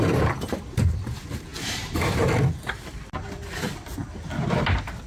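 Scattered knocks with rubbing and scraping noises, the sharpest click near the end.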